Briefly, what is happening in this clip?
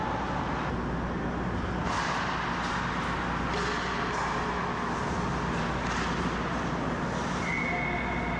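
Ice hockey game sounds in a rink: skate blades scraping and carving the ice and sticks and puck clacking over a steady rumble.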